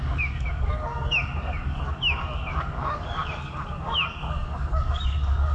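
Ospreys giving a string of short, high, downward-slurred whistled chirps, about one or two a second, over a low steady rumble; the calling goes with what the observer takes to be two ospreys fighting over the nest space.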